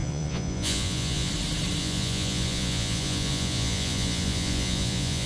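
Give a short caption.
Diesel locomotive engine running steadily with a deep, even drone.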